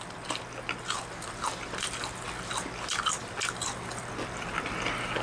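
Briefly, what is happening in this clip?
Close-up biting and chewing of a crispy breaded fried chicken drumstick: irregular crisp crunches of the crust, over a faint steady hum.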